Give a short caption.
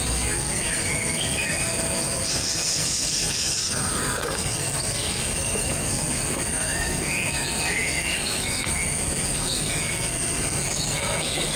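Birds calling at dawn.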